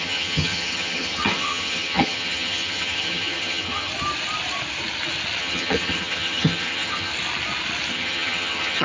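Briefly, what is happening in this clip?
Pigeon meat and pumpkin pieces sizzling in oil and spice paste in a kadai, a steady hiss with a few light ticks.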